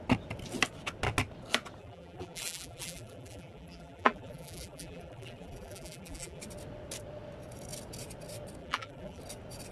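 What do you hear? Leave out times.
Kitchen knife cutting chayote and carrot into strips on a plastic cutting board: irregular sharp taps and clicks of the blade through the vegetable onto the board, coming in quick clusters, with a faint steady hum underneath.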